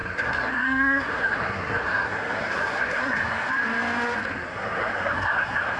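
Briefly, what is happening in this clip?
Nissan 180SX's turbocharged SR20DET four-cylinder, heard from inside the cabin, running hard and rising and falling in pitch while the tyres squeal as the car drifts.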